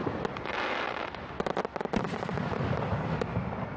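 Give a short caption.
Professional aerial fireworks display.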